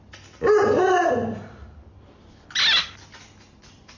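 A dog vocalizes with one drawn-out bark of about a second, bending in pitch, just under a second in. A short breathy burst of sound follows near the three-second mark.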